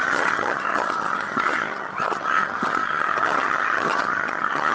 Lithuania, Utena, walk on the frozen lake with crows
city crows making their nests